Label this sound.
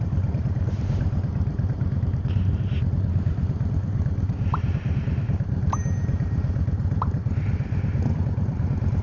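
motorcycle engine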